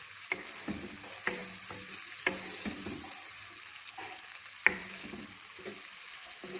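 Chicken pieces and diced green capsicum sizzling in oil in a pan while a spatula stirs them, with a steady hiss and sharp spatula clicks against the pan every second or so, the loudest about four and a half seconds in.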